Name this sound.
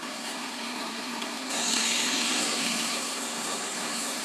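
scroll saw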